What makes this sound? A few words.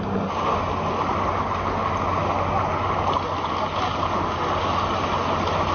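boat engine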